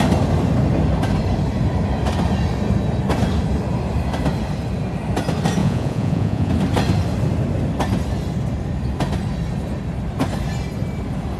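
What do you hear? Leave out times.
Empty intermodal freight cars of a CN train rolling past at close range.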